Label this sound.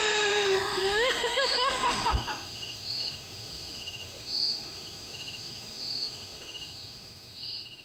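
human cry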